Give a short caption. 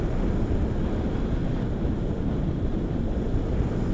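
Wind buffeting a camera microphone in paragliding flight: a steady low rumble of rushing noise that swells in gusts several times.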